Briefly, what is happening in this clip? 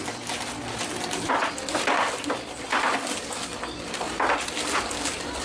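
A metal utensil clinking and scraping against a small ceramic bowl while puree is stirred.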